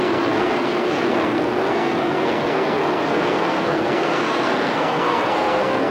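A pack of dirt-track race cars' engines running at speed together, a loud, steady drone with engine pitch shifting as cars pass.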